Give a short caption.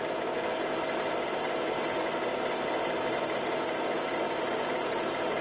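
Home-movie film projector running steadily, its motor and mechanism making an even mechanical whir.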